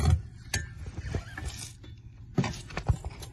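Handling noise under a car's dashboard: a few scattered light clicks and short rubbing rustles of hands and a hand-held camera against the steering column's plastic and metal parts.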